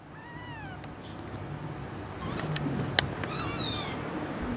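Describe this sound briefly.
Young kittens mewing over and over: thin, high-pitched mews that rise and fall, some in quick pairs.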